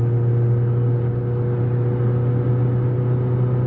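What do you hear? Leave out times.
Suzuki Escudo engine heard from inside the cabin, pulling hard under acceleration in third gear, its note climbing slowly.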